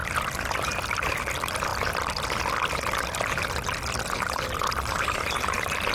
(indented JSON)
{
  "title": "Ton, Niedertiefenbach, Deutschland - source of a little creek",
  "date": "2016-03-28 18:10:00",
  "description": "little creek soon after its outflow from a pond. the whole area is wet, lots of surface water and puddles, a clay pit decades ago.\n(Sony PCM D50)",
  "latitude": "50.45",
  "longitude": "8.15",
  "altitude": "252",
  "timezone": "Europe/Berlin"
}